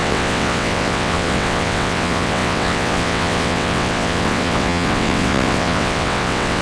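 River water rushing steadily, an even unbroken hiss of flowing water.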